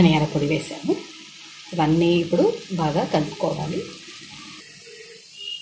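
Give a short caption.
Chickpeas and potatoes frying in a steel kadai with a steady sizzle and a few sharp spits, under a woman speaking in short phrases.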